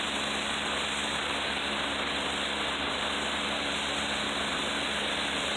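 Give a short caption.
AgustaWestland AW109SP helicopter running on the pad with its main rotor turning: the loud, steady sound of its twin turboshaft engines and rotor, with a high whine above a steady low drone.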